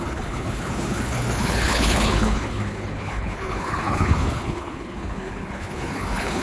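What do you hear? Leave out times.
Road traffic on a busy main road: several cars pass close by one after another, each swelling and fading over a steady low rumble of engines and tyres.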